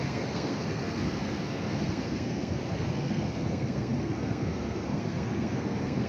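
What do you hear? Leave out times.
Ocean surf breaking and washing up on a sandy beach, a steady rushing noise.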